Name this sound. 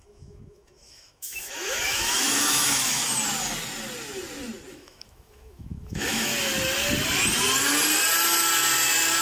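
power tool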